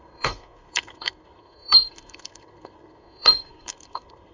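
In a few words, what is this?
hammer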